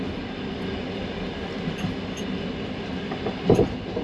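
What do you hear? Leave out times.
Passenger train carriage rolling along at speed, heard from inside the compartment: a steady rumble of wheels on rails, broken by a few sharp knocks.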